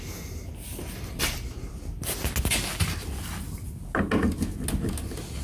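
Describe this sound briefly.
Handling noises from working on an opened flat-screen TV: a few scattered clicks and knocks.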